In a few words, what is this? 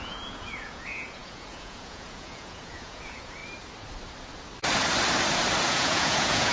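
waterfall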